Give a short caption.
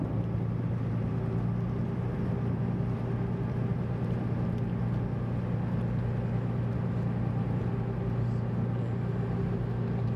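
Small motorboat's engine running steadily at a constant speed.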